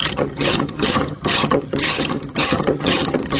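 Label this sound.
ratchet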